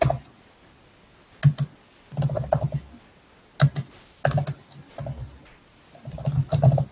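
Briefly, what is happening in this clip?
Typing on a computer keyboard: several short runs of keystroke clicks with brief pauses between them.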